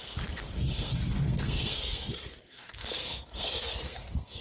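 Footsteps sloshing through shallow tidal water, a watery swish about once a second, over a low rumble of wind on the microphone.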